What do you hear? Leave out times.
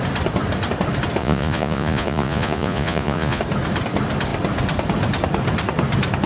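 DLG FMQF automatic flute laminator running at production speed.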